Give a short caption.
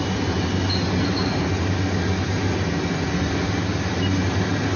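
Steady hum and rumble of a 1998 Haas VF-3 CNC vertical machining center running, a sound the owner judges free of spindle-bearing noise. A few faint short beeps come from its control keypad as keys are pressed.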